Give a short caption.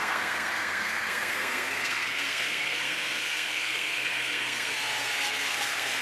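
Hissing from a steel furnace pour.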